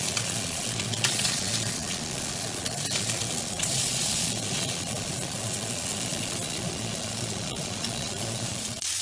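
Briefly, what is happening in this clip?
Pork sizzling as it fries in a frying pan.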